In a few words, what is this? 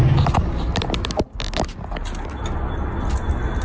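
vehicle engine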